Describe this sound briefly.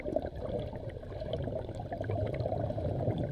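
Muffled underwater pool sound through an action camera's waterproof housing.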